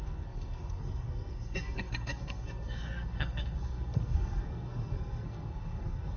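Road noise inside a moving car: a steady low rumble from the engine and the tyres on a wet road.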